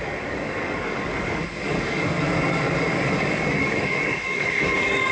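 LNER express train running on the main line. Its rumble grows louder from about two seconds in, and a steady high whine sits over it.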